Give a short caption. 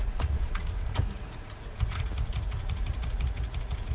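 Computer keyboard typing and scattered clicks, irregular and fairly quiet, over low dull bumps.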